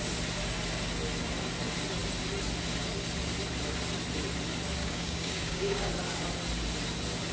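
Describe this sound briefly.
Hot air rework station blowing a steady hiss of hot air onto a phone board's USB-C charging connector, set to an airflow of 30 at 480 °C to melt the solder and free the connector. A low steady hum runs underneath.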